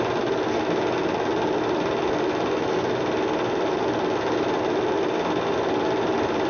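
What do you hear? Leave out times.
8mm movie projector running: a steady mechanical whirring clatter with a thin high whine, unchanging from start to finish.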